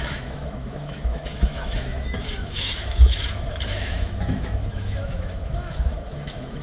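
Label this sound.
shovel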